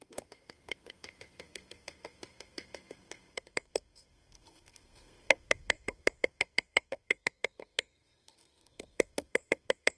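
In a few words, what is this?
hammer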